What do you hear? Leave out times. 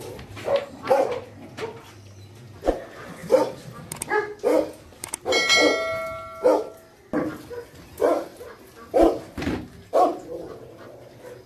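A pack of dogs barking in short, repeated bursts, several dogs at once.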